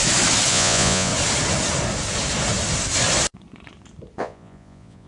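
Dry autumn leaves in a deep pile rustling and crunching loudly as they are thrashed through, cutting off suddenly about three and a half seconds in.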